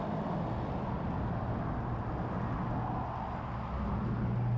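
Road traffic heard from a moving bicycle on a roadside path: a steady rush of vehicles and moving air, with a low engine hum that grows louder near the end.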